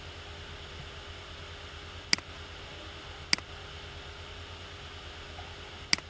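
Three short, sharp computer mouse clicks, the second about a second after the first and the third some two and a half seconds later, over a steady low hum and hiss.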